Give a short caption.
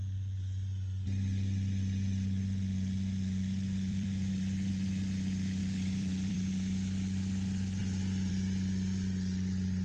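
Big Bud tractor's large diesel engine running steadily under load while pulling a multi-bottom moldboard plow.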